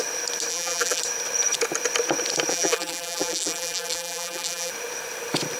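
Four-dial combination cable bike lock being handled, with faint, irregular small clicks as the lock is closed and its dials are turned.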